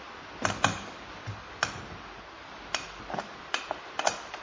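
About seven sharp, irregular clicks and knocks of hard plastic and metal parts as a Husqvarna 365 chainsaw body is handled and its parts are worked by hand.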